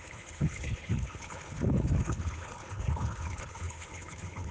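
Water running and trickling through a wooden rice field trunk in a dike, a steady rushing. A few low thumps sound over it, the loudest about two seconds in.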